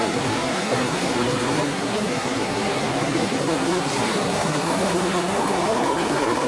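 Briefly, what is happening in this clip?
MTR Metro Cammell electric multiple-unit train running through a station platform, its wheels and motors making a continuous rumble with some wheel squeal.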